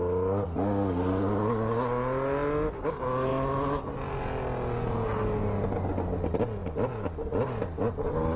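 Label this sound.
motorcycle engine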